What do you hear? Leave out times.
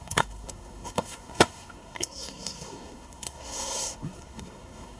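Close-miked eating sounds: chewing with irregular wet mouth clicks and lip smacks.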